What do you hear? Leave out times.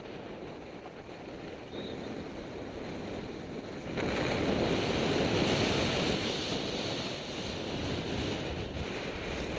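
Wind rushing over the microphone of a camera moving downhill at speed, mixed with the hiss and scrape of edges sliding on packed, groomed snow.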